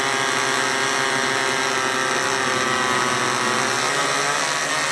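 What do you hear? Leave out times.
Several small model-aircraft engines running together on a large radio-controlled model of the Spruce Goose flying boat, a steady high buzz. Their pitch dips and rises a few times as the throttle changes.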